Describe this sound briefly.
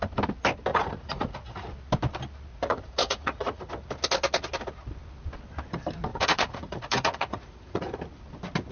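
A wrecking bar prying a wooden trim beam, held on with finish nails, off a bulkhead: irregular clicks, knocks and creaks as the wood and nails give.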